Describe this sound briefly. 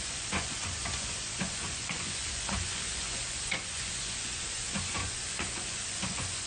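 Minced meat sizzling steadily in a flat metal pan over a gas burner.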